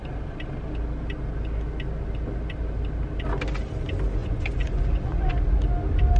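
Car engine and road rumble heard from inside the cabin, growing louder over the last few seconds as the car picks up speed, with a light ticking about three times a second running through it.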